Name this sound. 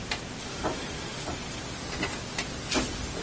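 potato slices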